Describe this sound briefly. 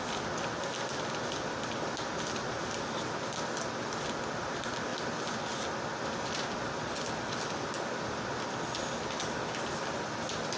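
A sheet of paper being folded and creased into a paper airplane close by.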